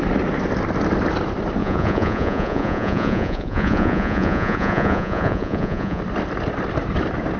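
Wind rushing over the microphone mixed with the running noise of a downhill e-bike on the move. The noise is steady, with a brief dip about three and a half seconds in.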